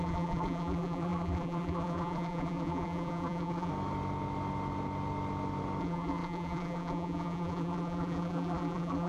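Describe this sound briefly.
Denney Kitfox light aircraft's engine and propeller droning steadily, heard from inside the cockpit.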